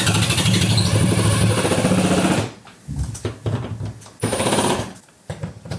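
Cordless drill driving long screws through a wooden board into a wall stud: one run of about three seconds with a rapid hammering rattle, then several short bursts as the screws are seated.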